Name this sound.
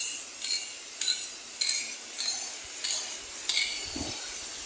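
spray can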